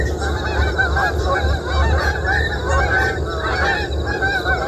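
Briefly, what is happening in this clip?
Many faint, overlapping honks from a flock of Canada geese in flight.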